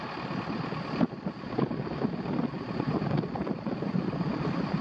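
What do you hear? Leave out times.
Case 580 Super M backhoe's four-cylinder diesel engine running steadily.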